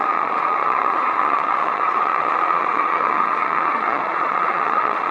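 Steady exhibition-hall background noise: an even hum with no clear voices.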